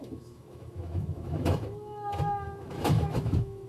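Knocks and clatter of hard plastic Nerf blasters and other things being shifted about in a clothes closet, with a few sharp knocks in the second half, the loudest about three seconds in.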